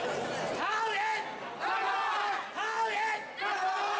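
A group of performers chanting a slogan in unison in short rhythmic phrases, starting about a second in after a murmur of crowd chatter.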